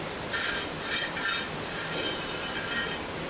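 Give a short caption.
Crisp fried onions crumbled by hand and scattered over cooked biryani rice.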